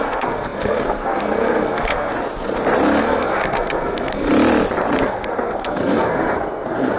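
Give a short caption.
Enduro dirt bike running along a rough trail, its engine rising and falling as the rider works the throttle, with frequent sharp knocks and rattles from the bike over bumps.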